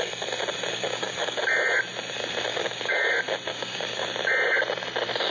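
A Midland NOAA weather radio sends three short bursts of warbling EAS data tone about 1.4 s apart over radio hiss. These are the end-of-message codes that close a weather alert broadcast.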